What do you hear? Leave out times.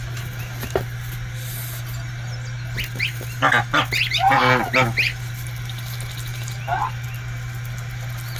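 Broody white domestic goose on her nest giving short, soft honking calls in little runs.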